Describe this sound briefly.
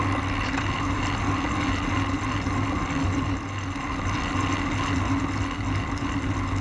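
Steady wind rush and tyre noise from a road racing bicycle, buffeting on the microphone, with a higher buzz coming and going several times.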